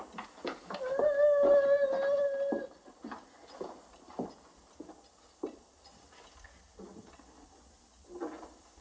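Footsteps and light knocks on a wooden plank floor. About a second in, a whining tone is held at one pitch for about two seconds.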